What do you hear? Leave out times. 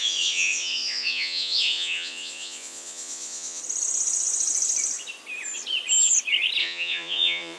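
Birds chirping and singing in quick, high, repeated phrases, with a high buzzing trill in places.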